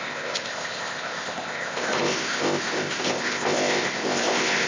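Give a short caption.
A 2006 Suzuki C90T Boulevard's V-twin engine idling steadily.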